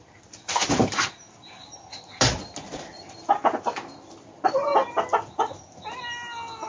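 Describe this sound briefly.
Backyard hens and a cat at feeding time.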